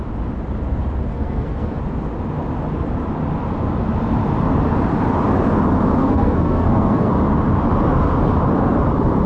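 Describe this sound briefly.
City road traffic and the rushing noise of riding, heard from a moving bicycle.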